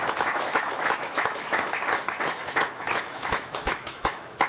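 Audience applauding, with dense individual claps that die away about four and a half seconds in.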